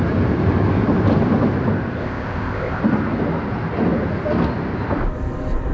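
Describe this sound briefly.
Loud, steady rumble of heavy traffic crossing the bridge overhead, with faint voices underneath.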